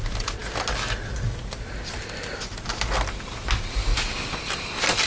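Paper pages of a spiral-bound manual being handled and turned: soft scattered rustles and slides, with a louder flurry of rustling near the end.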